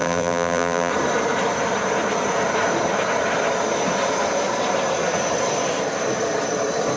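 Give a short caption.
Steam hissing steadily from a rebuilt Bulleid West Country class Pacific steam locomotive, 34052 Lord Dowding.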